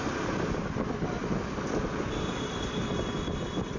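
Steady wind and road noise from travelling along a road, heaviest in the low end. A faint thin high tone joins in about halfway through.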